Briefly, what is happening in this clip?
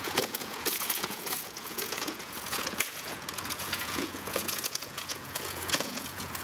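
Armoured combat practice: rattan swords striking wooden shields and armour, with shields clashing, in a rapid, irregular run of hard wooden knocks.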